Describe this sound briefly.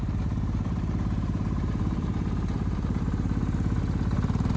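Ammann AFW 150 G mini asphalt paver's engine running steadily.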